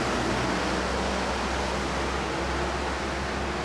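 Heavy diesel truck engine running close by as the truck pulls away, a low steady rumble under a constant hiss.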